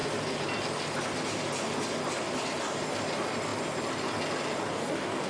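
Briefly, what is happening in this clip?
Toilet paper and kitchen towel rewinding machine running at production speed.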